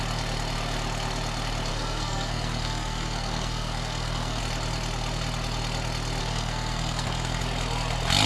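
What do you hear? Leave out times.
Toyota 20R 2.2-litre four-cylinder engine idling steadily through a newly built custom exhaust.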